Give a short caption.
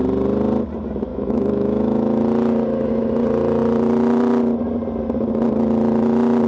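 Yamaha YZF-R1 60th Anniversary Edition's crossplane inline-four running through an Arrow Pro race exhaust under way, mostly at low to moderate revs.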